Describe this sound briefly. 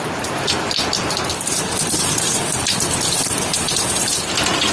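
Water running from an outdoor tap and splashing as raw chicken is rinsed by hand, with scattered drips and splashes.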